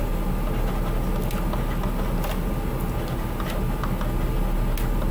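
Steady low hum and hiss of an open computer microphone, with faint scattered clicks and taps, about one a second.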